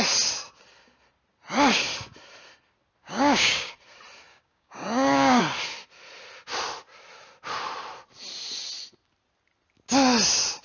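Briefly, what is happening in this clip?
A man's forceful breathing and grunting through a set of barbell bench press reps.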